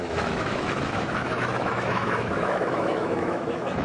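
Unlimited-class propeller racing plane's piston engine passing low overhead. Its pitch drops at the very start as it goes by, then gives way to a loud, steady, rushing engine drone.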